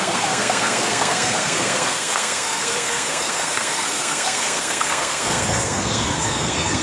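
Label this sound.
river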